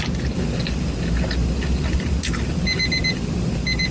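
A timer alarm goes off about three seconds in: groups of four quick, high beeps that repeat about once a second.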